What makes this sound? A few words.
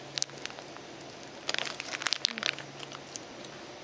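plastic wrapper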